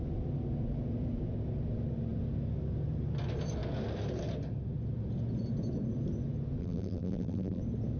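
Tow truck's engine running steadily with a low rumble, with a short burst of harsher noise about three and a half seconds in.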